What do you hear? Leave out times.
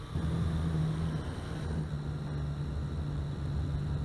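Quadcopter motors and propellers whining steadily, heard up close through the camera mounted on the drone.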